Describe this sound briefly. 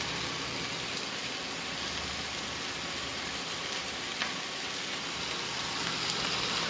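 Fish pieces frying in a pan: a steady oil sizzle with an occasional faint pop.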